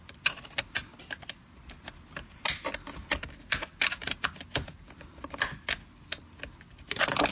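Screwdriver tip clicking and tapping against the plastic door trim as the pin behind the inner door handle is pushed in and the handle pried out: a series of irregular sharp clicks, a few of them louder than the rest.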